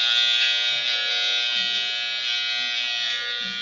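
Corded electric hair clippers running steadily at one pitch, held clear of the hair and not yet cutting.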